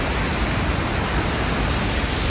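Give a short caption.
Steady rushing of a large waterfall, the 83-metre Montmorency Falls in heavy flow, with no distinct events.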